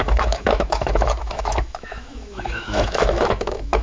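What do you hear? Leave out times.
Cardboard shipping box being handled and unpacked by hand: repeated knocks and scrapes of cardboard, with rustling of packing paper.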